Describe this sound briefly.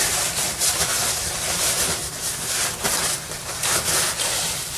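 A person chewing roast chicken: soft, irregular clicks.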